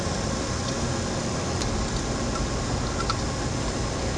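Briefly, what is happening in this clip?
Road traffic: cars running past along a busy road, a steady noise of engines and tyres.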